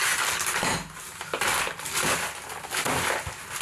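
Grey plastic courier mailer bags crinkling and rustling as they are handled and shifted on a table, in uneven bursts with several sharp clicks.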